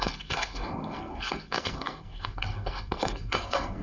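Tarot de Marseille cards being handled in the hands: a deck split and shuffled with a run of light, quick card clicks and rustles, then a card laid on a wooden tabletop.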